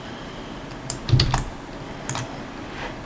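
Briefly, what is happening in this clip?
Computer keyboard keys and mouse buttons clicking irregularly, a few taps at a time, as shortcut keys are pressed; some strokes land with a duller thud.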